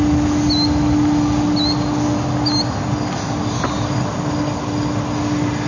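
Outdoor ambience: a steady low hum, with a short high chirp about once a second from a small animal.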